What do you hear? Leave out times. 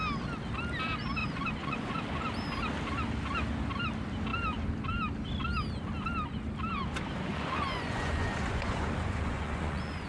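A flock of birds calling.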